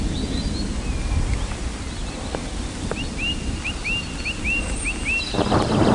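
Steady low outdoor rumble, with a bird calling a quick run of about seven short, rising, high notes in the second half. Near the end a louder deep rushing rumble sets in.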